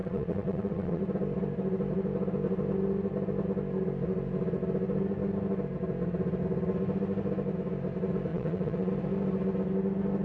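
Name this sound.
racing car engine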